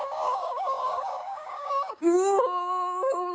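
A person's voice doing a long, drawn-out screaming wail for a toy frog character. It wavers roughly for about two seconds, breaks off briefly, then is held on a steady pitch with small jumps up and down.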